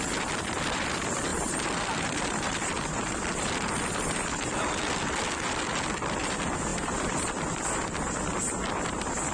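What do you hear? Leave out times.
Wind buffeting the microphone over the steady engine and tyre noise of a light cargo truck driving past on the road.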